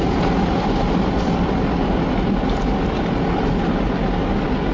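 Jeep driving, heard from inside the cabin: a steady rumble of engine and road noise.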